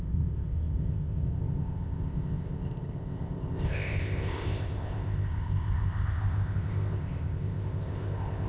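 Car engine's low, steady rumble heard from inside the cabin while creeping forward in first gear at walking pace, with a brief rush of higher-pitched noise about three and a half seconds in.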